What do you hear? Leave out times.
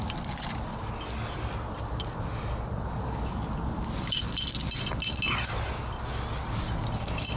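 Metal climbing gear on a harness, carabiners and quickdraws, clinking and jangling in several bursts of bright metallic ringing.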